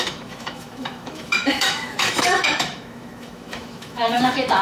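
Kitchen dishes and utensils clinking and clattering as they are handled, with a cluster of sharp clinks and knocks about halfway through. A voice is heard briefly near the end.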